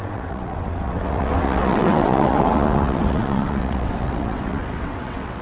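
A road vehicle driving past, growing louder to a peak about two seconds in and then fading away.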